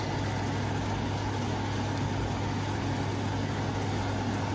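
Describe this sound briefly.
A steady low machine hum, even and unchanging, with no other sounds over it.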